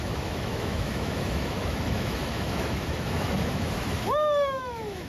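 Ocean surf washing in steadily, with a wave breaking and splashing against the rocks. About four seconds in, a person lets out a loud, falling "whoo" lasting about a second.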